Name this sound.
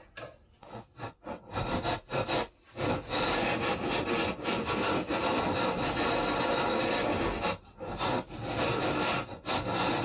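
file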